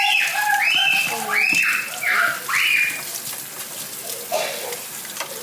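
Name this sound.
human scream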